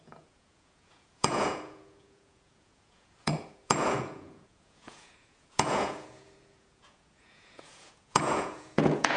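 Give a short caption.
Hammer striking a steel punch against an aluminum cylinder head, peening the metal around a heli-coil in the spark plug hole so it pinches the coil and stops it turning.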